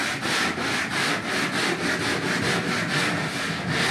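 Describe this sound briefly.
Hand sanding float with abrasive mesh rubbing over dried starter putty on a plasterboard ceiling.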